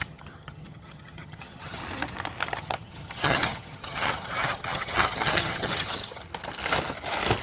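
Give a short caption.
Loud, crackly rustling and crinkling right against the phone's microphone, as it moves about against bedding and clothing.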